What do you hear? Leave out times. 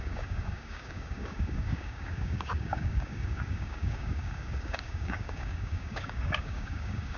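Footsteps on loose river cobbles, with stones clacking underfoot in many short sharp knocks, over wind rumbling on the microphone.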